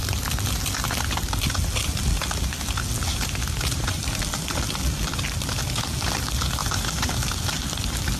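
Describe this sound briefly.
Small split-wood fire crackling.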